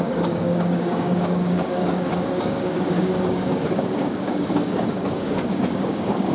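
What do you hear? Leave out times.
PKP EU07 electric locomotive and its passenger coaches passing.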